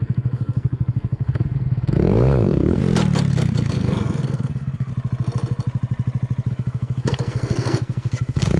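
Honda Grom's single-cylinder engine idling with a fast, even pulse, given one quick rev about two seconds in that rises and falls in pitch, and starting to rev again near the end. Clattering, scraping knocks follow the first rev and come again about seven seconds in.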